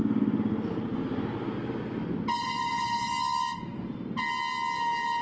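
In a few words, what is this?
vehicle horn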